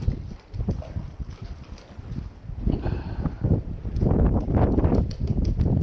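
A hooked redfish thrashing as it is landed: water splashing, then a fast run of knocks and slaps as the fish flops on wooden dock planks, loudest in the second half. Wind buffets the microphone.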